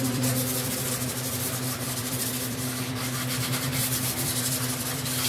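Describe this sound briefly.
Hand sanding of a solid-wood frame with sandpaper: runs of quick back-and-forth rubbing strokes broken by short pauses. A steady low hum runs underneath.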